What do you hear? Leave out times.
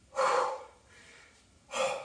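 A woman's forceful exhales, one with each dumbbell swing.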